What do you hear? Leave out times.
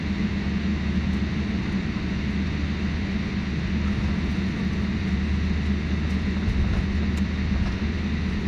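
Steady cabin drone of a jet airliner taxiing on the ground: a low, even engine hum with a faint steady high whine above it.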